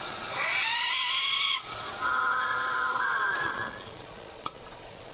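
Metal lathe spindle jogged in two short runs: a whine that rises in pitch as it spins up and cuts off, then runs again and falls in pitch as it coasts to a stop. A single sharp click follows near the end.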